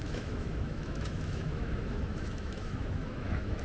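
Ambient noise of an airport terminal hall: a steady low rumble with a few faint scattered clicks.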